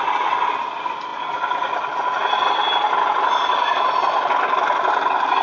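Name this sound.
model locomotive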